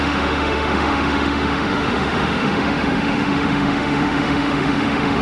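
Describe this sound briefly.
Bobcat E45 mini excavator's diesel engine running steadily with a low hum while it lifts and places logs.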